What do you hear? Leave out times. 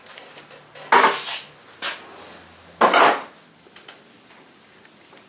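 A small brush scrubbing beeswax oil polish into a turned mahogany table leg in quick, light strokes.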